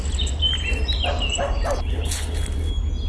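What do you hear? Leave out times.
Several forest songbirds singing.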